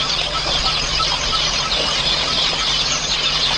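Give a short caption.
A steady high hiss with faint, evenly repeated bird-like calls.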